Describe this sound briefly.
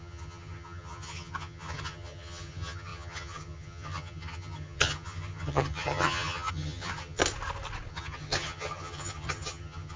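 Cardboard being cut and handled by hand.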